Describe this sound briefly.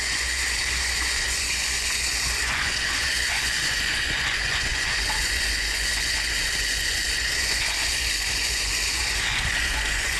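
Steady rush of water spilling into a creek, with a low wind rumble on the microphone. A hooked trout splashes at the bank a few times, in short sharp bursts.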